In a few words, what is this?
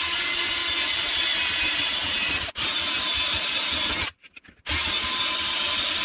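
cordless drill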